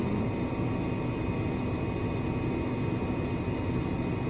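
Steady hum of a fan motor, even throughout with a few faint fixed tones.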